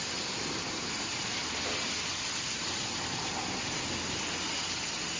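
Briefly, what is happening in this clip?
An automatic steel wire mesh welding machine running, heard as a steady, even noise with no clear beat.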